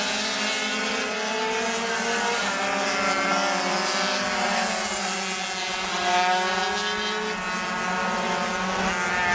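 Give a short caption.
Several small racing motorcycle engines revving high together, their pitches rising and falling and overlapping as the bikes accelerate and brake around the corners of a tight track.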